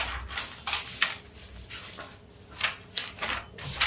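Soft paper rustling, a string of short, irregular rustles as notes are handled and leafed through.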